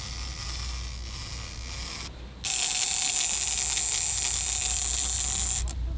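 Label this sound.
fishing reel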